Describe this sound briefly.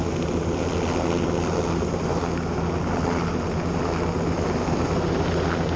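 Coastguard search-and-rescue helicopter hovering close overhead: a steady, loud drone of rotor and turbines, mixed with the lifeboat's engines and the rush of wind and spray as the boat runs at speed.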